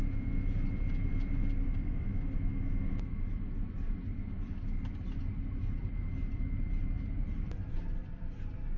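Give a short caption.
Large farm tractor's engine running under load, heard from inside the cab as a steady low rumble.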